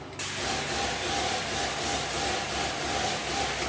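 Hand spray wand fed by a 100 PSI pump misting sanitizer: a steady hiss that starts about half a second in.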